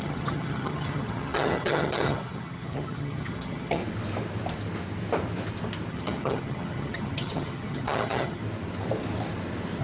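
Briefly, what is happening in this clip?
Long metal spoon scraping and clanking against large aluminium stockpots as thick curry is stirred.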